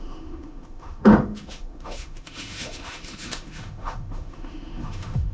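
Pastry brush dipped in a cup of milk and brushed over puff pastry: soft scratchy strokes and small taps, with one sharp knock about a second in.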